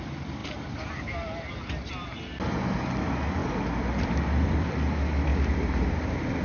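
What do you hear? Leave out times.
Car engine running with a low, steady rumble as a car pulls away.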